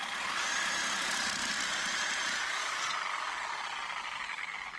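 Reciprocating saw running, its blade cutting the head off a gar. The whine starts abruptly, runs steadily for about three seconds, then fades away as the cut finishes.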